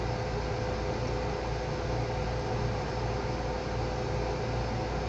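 Steady background hum and hiss with a constant faint tone: room noise picked up by the microphone.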